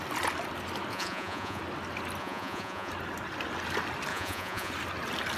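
Water swishing around in a gold pan as it is swirled, with a few small splashes and ticks, over the steady rush of running water.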